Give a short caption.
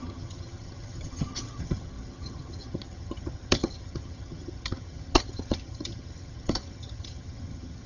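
Irregular sharp little clicks of flush cutters snipping resistor leads on the back of a printed circuit board, with some handling of the board between them.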